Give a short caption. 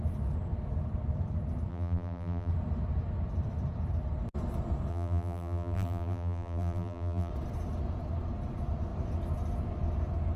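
Steady low rumble of a bus's engine and tyres on the highway, heard from inside the passenger cabin.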